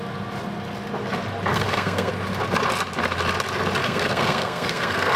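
A Caterpillar excavator's bucket crushing the wooden frame of a small shop building: a steady engine hum, then about one and a half seconds in loud crunching with many sharp cracks of splintering wood as the facade gives way.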